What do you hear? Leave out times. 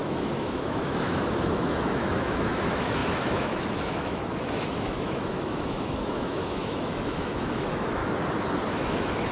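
Ocean surf washing in, a steady rush that swells a little in places, with wind buffeting the microphone.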